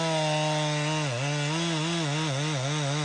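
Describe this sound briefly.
Large professional two-stroke chainsaw at full throttle, cutting into a rain tree (trembesi) trunk, its pitch wavering as the chain bites.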